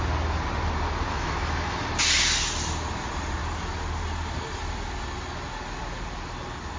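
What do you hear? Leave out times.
GWR Class 158 diesel multiple unit running into the platform with a steady low engine hum.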